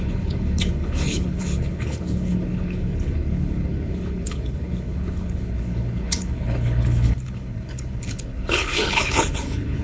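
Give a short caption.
Close eating sounds: biting and chewing soft stewed chicken with wet mouth noises, now and then the clink of a metal spoon on a bowl, over a steady low hum.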